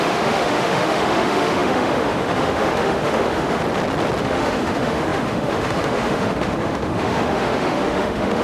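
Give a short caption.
Steady rush of wind and road noise on the microphone of a camera travelling in a moving vehicle. The level stays even throughout, with no separate engine note standing out.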